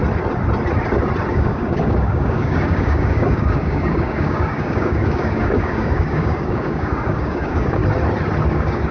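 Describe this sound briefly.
Volk's Electric Railway car running along the track: a steady rumble of wheels on rail, with a few short sharp clicks.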